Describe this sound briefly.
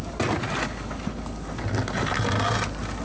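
JCB backhoe loader's diesel engine running steadily under load while the bucket digs and scrapes through rocky soil, with rocks knocking and clattering against the steel bucket.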